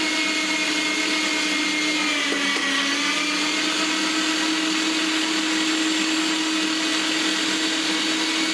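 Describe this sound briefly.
HOMGEEK electric meat grinder's motor running steadily while grinding carrots, a strong whine whose pitch sags slightly a couple of times as carrots are pushed through the grinding head.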